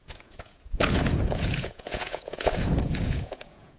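Tarot cards being handled on a table: two short stretches of faint rustling and sliding as the cards rub against each other, the first about a second in and the second in the latter half.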